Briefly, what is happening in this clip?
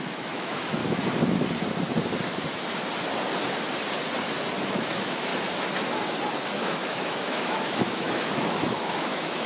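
Typhoon-force wind and driving rain, a loud continuous rush that surges in gusts, with gusts buffeting the microphone.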